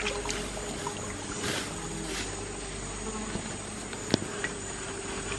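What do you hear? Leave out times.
Rainforest insects chirring in a steady high drone, with a few sharp clicks.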